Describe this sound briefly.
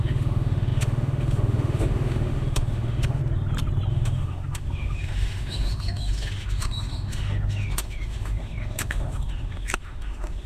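Close eating sounds: chewing and slurping frog soup, with a metal spoon clicking on a plastic plate, over chickens clucking in the background.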